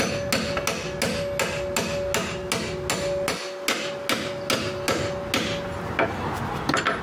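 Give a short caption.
Hand hammer striking a drift held against the rusted rear lower control arm bolt of a 2005 Jeep Grand Cherokee, driving the bolt out. A few separate blows come first.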